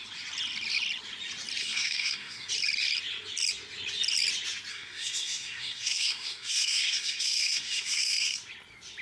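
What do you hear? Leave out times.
Budgerigar chicks begging with a dense chatter of high cheeps while their mother feeds them.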